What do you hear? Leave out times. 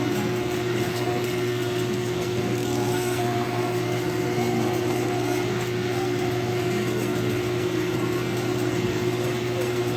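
Steady mechanical hum with a couple of constant low tones, unchanging throughout, like a running fan or similar motor in the room.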